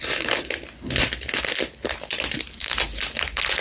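Plastic bags crinkling as they are handled, in a run of irregular sharp crackles.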